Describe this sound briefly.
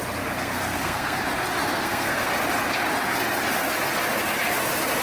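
Case IH tractor's diesel engine running steadily while it drives a Combine 361BR corn harvester through dry corn stalks: a constant engine drone under a dense clatter of harvesting machinery.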